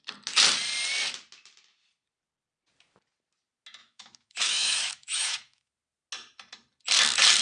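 Milwaukee cordless impact driver with a T55 Torx bit hammering out the bolts that hold a Jeep Wrangler TJ's front bumper to the frame. It runs in three bursts of about a second each, the middle one broken in two, with light clicks between them.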